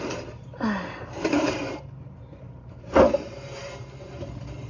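A wooden plank being shifted by hand, scraping and rubbing for a second or so, then knocking once with a solid thud about three seconds in.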